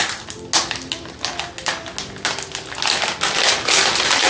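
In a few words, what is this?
chip bag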